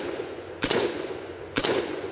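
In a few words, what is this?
rifle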